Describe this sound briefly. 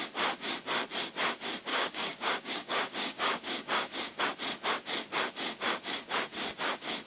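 Breath of fire (Kundalini yoga eldandning).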